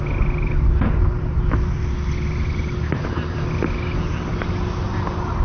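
Fireworks shells bursting far off, heard as several sharp, separate bangs over a steady background rumble; the loudest come about a second in and just after three seconds. A high pulsed trill repeats faintly between the bangs.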